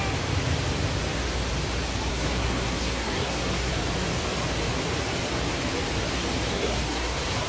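Steady, even rushing hiss with no distinct events, with a brief falling voice right at the start.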